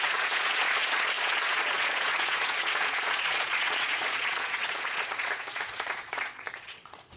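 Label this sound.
applause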